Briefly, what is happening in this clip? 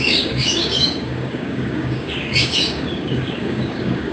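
Small birds chirping in the background in several short bursts of quick high chirps, over a low steady hum.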